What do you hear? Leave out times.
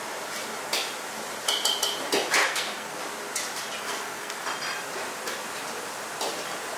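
Metal spatula scraping and clanking irregularly against a steel wok as rice noodles are stir-fried, over a steady frying hiss.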